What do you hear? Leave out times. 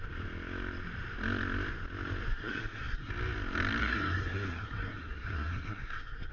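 Motocross bike engine revving up and down as it is ridden round a dirt track, heard close from an onboard camera.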